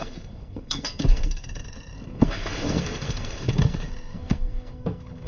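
A cardboard box being handled and opened with a small knife: a few sharp clicks and knocks, one with a brief metallic ring, then about a second and a half of scraping, with dull thuds of the box against the table.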